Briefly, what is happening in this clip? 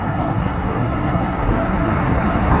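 Airbus A380 on final approach, its four jet engines heard as a steady low rumble with a faint humming tone, slowly growing louder as the jet comes closer.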